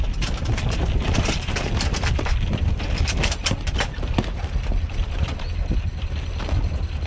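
Anchor chain running out through the bow windlass in free-fall as the anchor drops: a fast, irregular rattle of metal clanks that thins out about halfway through. A steady low rumble runs under it.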